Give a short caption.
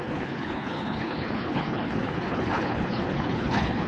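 VL80 electric locomotive hauling a track-measuring car across a steel truss railway bridge.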